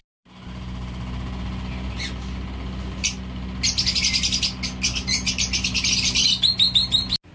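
Pet cockatiels and budgerigars in an aviary chirping: a few single chirps, then a dense run of rapid high chirps from about four seconds in. A steady low hum runs underneath.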